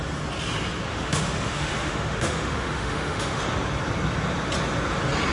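Steady rumble of tile-factory machinery, with a handful of short, sharp clicks or knocks at uneven intervals.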